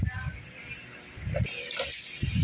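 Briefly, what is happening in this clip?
A dog barking several times, with a few sharp clicks and taps from small parts being handled.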